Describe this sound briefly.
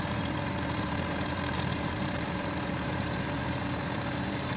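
Milling machine running, its spindle turning an end mill that cuts along the bottom side of a metal wheel-carrier bracket clamped in a vise. The sound is a steady machine hum with a few sustained high tones over it.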